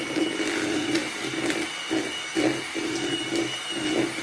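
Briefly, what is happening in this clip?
Electric hand mixer running steadily, its beaters whisking cake batter in a plastic bowl with frequent short knocks against the bowl.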